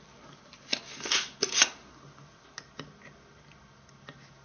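Clicks and small scrapes of hand desoldering on a circuit board: a soldering iron tip and a spring-loaded desoldering pump working a solder joint. A cluster of sharp clicks comes in the first two seconds, then a few fainter ticks.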